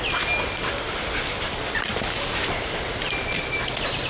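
Birds calling in the background, two short high whistles, one early and one late. About halfway through, one sharp knock as the dog lands on a wooden post before stepping onto the rope.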